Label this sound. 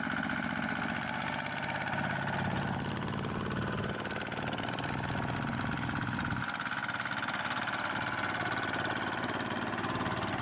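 tractor engine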